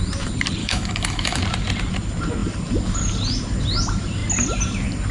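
Outdoor ambience with a steady low background rumble, one sharp click about half a second in, and a few short, high falling bird chirps in the middle.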